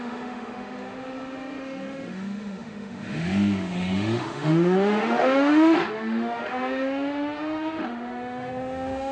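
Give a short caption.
A string of Porsche 991 GT3s accelerating hard one after another, each naturally aspirated flat-six revving up through the gears with quick upshifts. The pitch climbs, drops at each shift and climbs again.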